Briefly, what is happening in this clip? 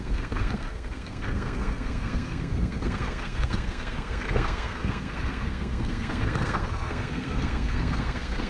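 Mountain bike rolling down a rocky dirt trail: wind buffets the microphone over a steady rumble of tyres on gravel, with frequent irregular clicks and knocks from the bike rattling over stones.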